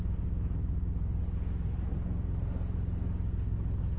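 Sailboat's Yanmar 15-horsepower inboard diesel engine running steadily at cruising speed under way, a constant low drone, with the wash of water and wind over it.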